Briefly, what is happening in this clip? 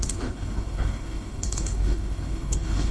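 A handful of irregular clicks and taps on a computer keyboard, over a steady low hum.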